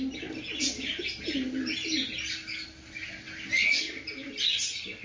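Pigeons cooing in low, wavering notes, with sharp high bird chirps over them; the chirps are loudest about three and a half seconds in and again near the end.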